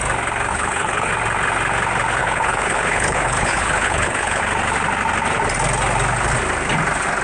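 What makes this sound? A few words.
tractor engine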